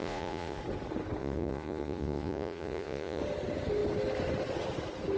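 Steady rush of wind on the microphone and surf, with a few soft ringing notes of a steel tongue drum struck with mallets, each note a different pitch.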